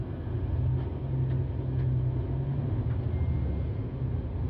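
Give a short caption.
Cabin noise inside a NABI 416 transit bus.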